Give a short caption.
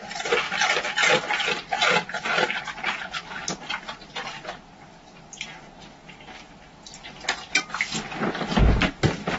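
A person chewing crisp fried bacon.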